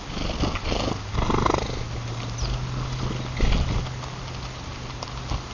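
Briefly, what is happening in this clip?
House sparrows feeding at a seed tray right by the microphone: soft pecking and rustling in the seed over a steady low hum.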